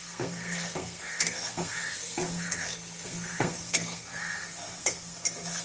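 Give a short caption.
Metal spatula scraping and knocking against a metal kadai as fried potato and brinjal are stirred through sizzling spice paste.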